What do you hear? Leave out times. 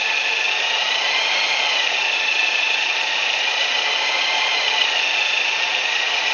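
Corded electric drill turning a 1-3/4-inch Lenox hole saw through the metal frame plate of a 6040 CNC router, with the WD-40 lubricated cut under steady load.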